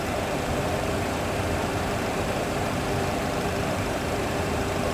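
Steady rumble and rushing air noise in a Boeing 737 full flight simulator cockpit: the simulator's sound system playing engine and slipstream noise in flight, with a faint steady hum.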